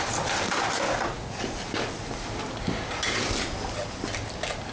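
Scattered light metallic clicks and clinks of a piston ring and small parts being picked up and handled at a cast iron engine block, over a faint steady low hum.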